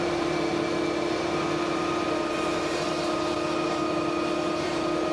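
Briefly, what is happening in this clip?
Benchtop thickness planer (thicknesser) running with a steady hum.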